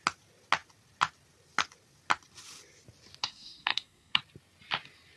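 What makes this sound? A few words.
pop-it toy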